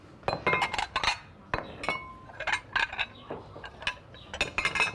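Cutlery clinking against ceramic plates, a string of sharp clinks, a few of them ringing briefly.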